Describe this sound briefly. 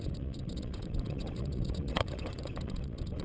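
Mountain bike descending a dirt singletrack, heard from a helmet-mounted camera: wind rushing over the microphone, with the tyres on dirt and the bike rattling.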